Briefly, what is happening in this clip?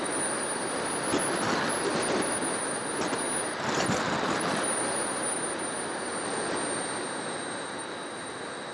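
Wind and propeller noise picked up by an FPV aircraft's onboard camera in flight: an uneven rushing that swells and fades, under a thin, steady high whine.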